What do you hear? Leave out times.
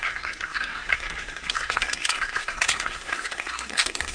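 Scattered metal clinks and knocks of cooking gear.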